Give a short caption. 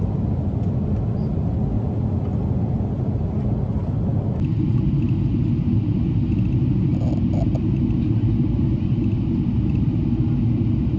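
Airliner cabin noise in flight: a steady low drone of the jet engines and rushing air, heard from inside the cabin.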